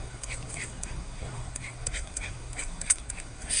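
Light, irregular clicking of a computer keyboard and mouse, several clicks a second, over a low steady hum.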